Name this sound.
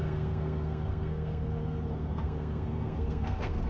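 engine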